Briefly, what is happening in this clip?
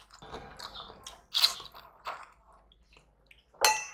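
Close-miked eating with the hands: fingers squishing and mixing rice with fish curry, chewing and mouth smacking, in irregular wet clicks.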